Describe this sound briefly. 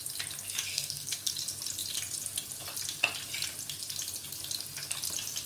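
Coated chicken pieces frying in hot oil in a pan: a steady sizzle of dense fine crackling.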